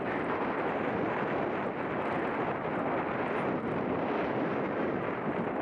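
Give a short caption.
Steady wind rushing over a helmet-mounted camera's microphone while riding a mountain bike along a dirt trail.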